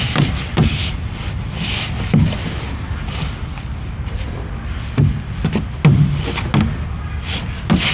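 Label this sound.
toy slide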